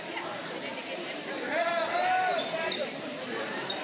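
Shouting voices and crowd babble echoing in a large gymnasium, with one loud shout about halfway through.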